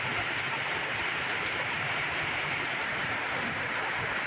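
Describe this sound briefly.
Heavy rain falling steadily, a loud even hiss. Under it are the sounds of vehicles driving through a flooded street.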